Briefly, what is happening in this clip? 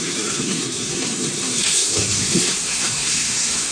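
Teeth being brushed with a toothbrush, scrubbing in short bursts.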